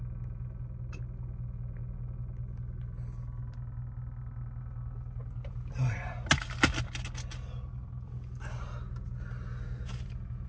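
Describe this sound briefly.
A steady low hum inside a stopped car while a man gulps down an energy drink.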